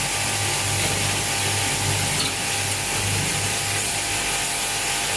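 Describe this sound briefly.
Automatic coil nail welding machine running steadily with a low hum.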